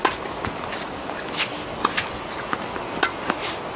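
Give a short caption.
A tennis rally: sharp pops of the ball off the racquet strings.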